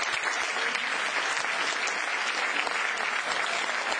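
Audience applauding, a dense and steady round of clapping.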